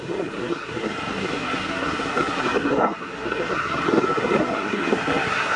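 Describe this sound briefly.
Diesel engine of a John Deere 310-series backhoe loader running steadily.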